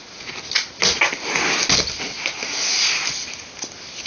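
A ring binder of trading cards in plastic sleeve pages being handled: several sharp clicks and taps in the first two seconds, then a soft rustle of the plastic pages.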